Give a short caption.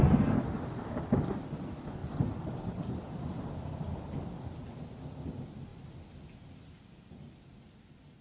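Thunderstorm.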